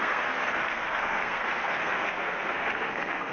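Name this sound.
audience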